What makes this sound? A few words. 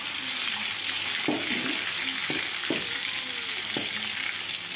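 frying fish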